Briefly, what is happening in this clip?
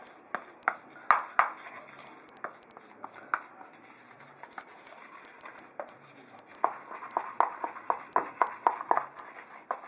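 Wooden spatula stirring a thick herbal paste in a small bowl, clicking and scraping against the bowl's sides.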